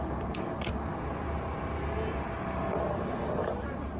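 Small clicks and taps from handling a lit tealight candle in its thin metal cup, a few scattered and the sharpest near the end, over a steady low hum.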